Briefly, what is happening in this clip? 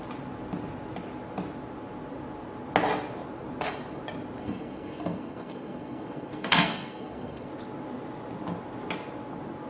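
Scattered knocks and clatters of a kitchen knife and small bowls on a plastic cutting board and wooden counter as chopped cilantro is gathered into a bowl and the board is cleared. About seven separate knocks.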